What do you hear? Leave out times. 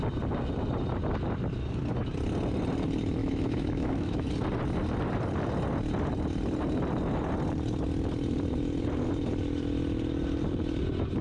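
2022 Honda Navi's small single-cylinder engine running steadily while the bike is ridden along a road, heard from the rider's seat with wind and road noise.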